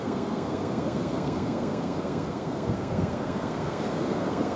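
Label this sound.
ambient noise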